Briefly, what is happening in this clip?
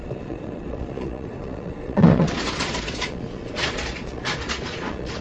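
Kitchen handling noises.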